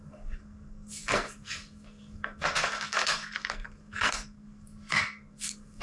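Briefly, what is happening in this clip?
Handling noises as grooming things are laid out on a towelled floor.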